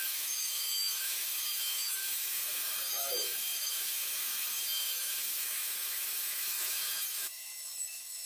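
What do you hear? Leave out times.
Table-mounted wood router running at high speed with a steady high whine while a wooden strip is fed past the bit to cut a moulded edge.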